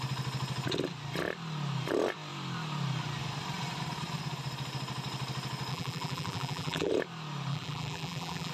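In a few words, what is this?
motorcycle engine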